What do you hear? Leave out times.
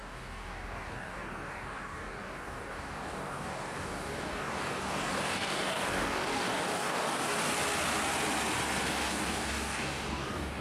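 Trucks passing close by on a highway, their engines humming under tyre and road noise. The sound swells and fades as each vehicle goes past.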